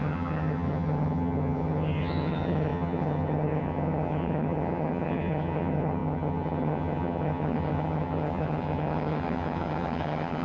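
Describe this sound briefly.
A Yokohama Municipal Subway Green Line train, a linear-motor metro, approaching through the tunnel and pulling into an underground station platform, with a steady rumble.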